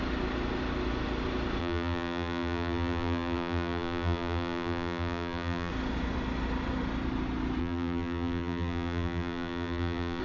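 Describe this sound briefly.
A steady mechanical drone of running machinery.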